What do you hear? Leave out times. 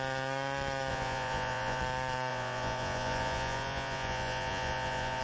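Stihl 070 two-stroke chainsaw running near full throttle while ripping lengthwise through a log in a freehand milling cut.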